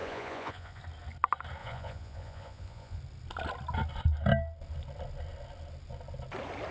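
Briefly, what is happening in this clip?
River current flowing and rippling around a wading angler.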